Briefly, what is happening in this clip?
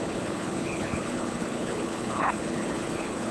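Outdoor ambience.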